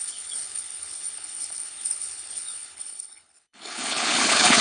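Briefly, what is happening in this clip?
Shallow stream water flowing, the loudest sound.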